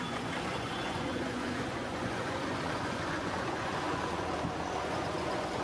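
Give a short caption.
A procession of John Deere and New Holland farm tractors driving past one after another, their diesel engines running at a steady level.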